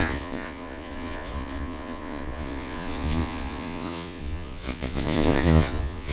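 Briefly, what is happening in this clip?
Mountain bike ridden over a dirt cross-country course: a steady rumble and rattle of tyres and frame over rough ground.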